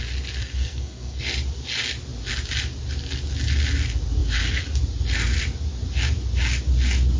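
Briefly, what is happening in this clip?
Pearl Flexi ver.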